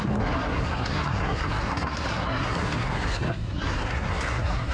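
Mountain bike descending fast down a steep dirt and gravel line: tyres rolling and sliding over loose dirt, mixed with strong wind rush on the microphone. The rushing noise briefly thins about three and a half seconds in.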